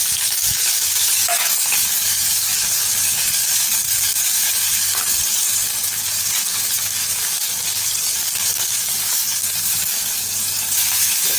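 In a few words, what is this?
frying food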